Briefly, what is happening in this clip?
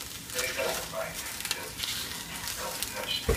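Eggs frying faintly in a pan, a soft crackling sizzle with scattered ticks, under faint murmured voices.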